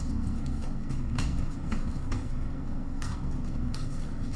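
Baseball trading cards being flipped through by hand: faint, irregular light clicks as the cards slide and snap against each other, over a low steady hum.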